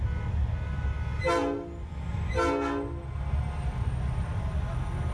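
Two short blasts of a truck's air horn, about a second apart, over the steady low rumble of big trucks' engines rolling past.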